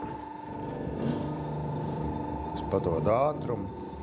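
A person's voice, briefly, about three seconds in, over a steady hum.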